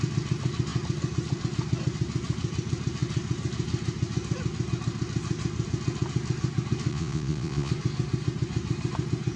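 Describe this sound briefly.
A small engine idling steadily, with an even, rapid chugging.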